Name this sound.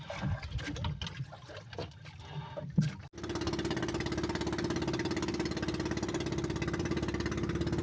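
boat engine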